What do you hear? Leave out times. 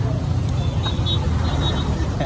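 Steady rumble of road traffic, with faint voices nearby.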